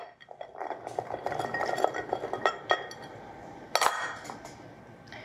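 Soaked chickpeas and white beans poured from a glass bowl into a clay dizi pot, a dense clatter of small clicks and clinks. About four seconds in comes one sharp clink of glass knocking against the dishes.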